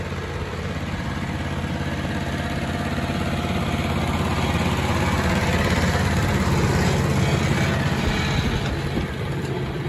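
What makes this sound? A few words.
miniature locomotive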